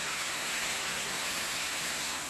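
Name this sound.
waterfall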